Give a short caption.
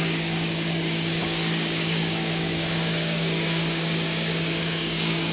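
Electric sheep-shearing machine running: a steady hum with an even hiss over it, unchanging in pitch and level.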